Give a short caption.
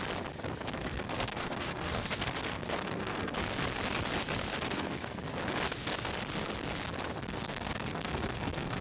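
Heavy wind buffeting the microphone held out of a moving passenger train's window, over the train's steady running noise on the track.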